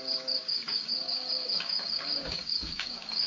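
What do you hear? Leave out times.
Crickets chirping in a steady, fast-pulsing trill, with scattered small crackles from a wood cooking fire.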